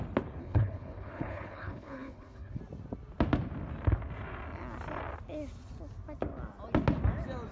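Aerial fireworks shells bursting overhead: sharp bangs in clusters, three within the first second, three more around three and a half to four seconds, and a pair near seven seconds.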